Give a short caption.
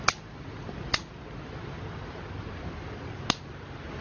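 Small fire of dry grass and bamboo crackling.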